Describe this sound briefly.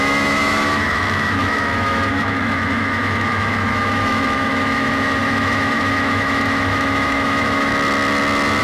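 Suzuki Hayabusa motorcycle inline-four engine powering a race car, heard loud from the cockpit at high revs under way.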